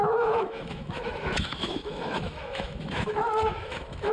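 Hunting hounds baying in short pitched cries, three times, as they are let loose, with clicks and knocks between.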